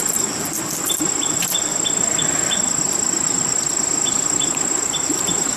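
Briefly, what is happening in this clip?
Sharp crackling clicks of a boiled egg's shell being cracked and peeled by hand.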